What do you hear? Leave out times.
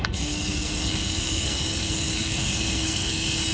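Huina RC excavator's electric arm motors running as the boom lifts and the bucket curls.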